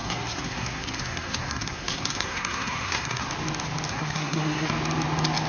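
Thin origami paper crackling and rustling under the fingers as it is folded by hand, in many small dry clicks. A low steady hum comes in about halfway through.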